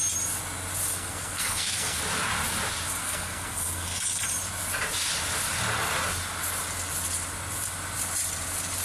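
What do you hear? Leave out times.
Plasser & Theurer 08-16 multiple tie tamper running steadily with a low drone while tamping the track.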